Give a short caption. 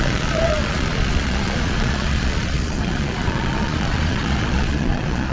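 City street ambience in the rain: a steady hiss and low rumble of traffic on wet pavement.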